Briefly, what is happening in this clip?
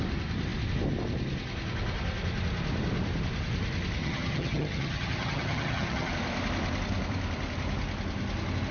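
1947 Ford pickup's flathead V8 running steadily.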